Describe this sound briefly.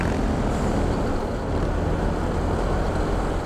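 Honda ADV150 scooter's single-cylinder engine running steadily while riding at speed, heard under heavy, steady wind and road noise.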